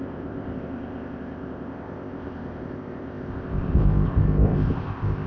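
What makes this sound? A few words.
wind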